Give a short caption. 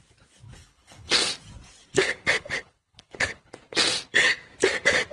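A dog breathing in harsh, wheezing gasps.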